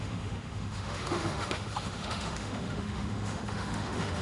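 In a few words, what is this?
engine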